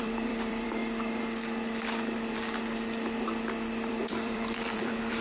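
A steady electrical hum, with a few faint clicks.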